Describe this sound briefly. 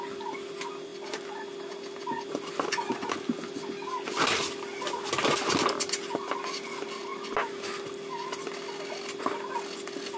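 Pencil scratching and tapping on paper during sketching, with scattered sharp clicks, over a steady low hum.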